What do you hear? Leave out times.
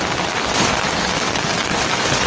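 Steady rain hiss.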